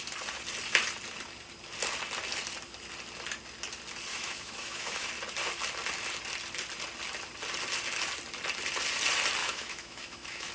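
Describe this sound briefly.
Plastic wrapping of a small treat bag crinkling and rustling as it is handled and opened, with a few louder crackles now and then.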